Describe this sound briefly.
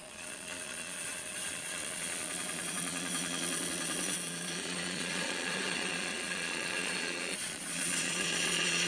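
Wood lathe running with a steady hum as the wooden vase spins.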